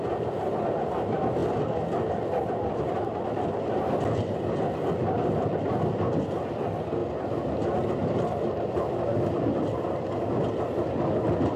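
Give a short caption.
Sydney wooden-bodied Bradfield electric train running at speed: a steady, loud rumble with the wheels clicking over the rail joints.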